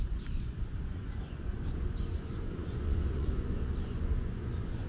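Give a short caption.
City street ambience.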